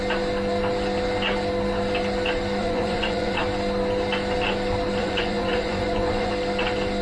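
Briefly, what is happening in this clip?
Indesit front-loading washing machine running, with a steady motor hum and drum noise broken by light, irregular clicks.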